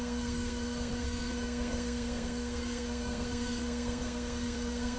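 A steady low hum: one held tone with faint overtones above it, unchanging throughout, over a faint low background rumble.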